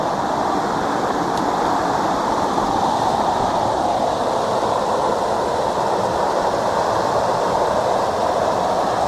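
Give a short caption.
Waterfall pouring over a rock ledge and rushing across a flat sandstone bed in a steady rush of water, swollen and running high.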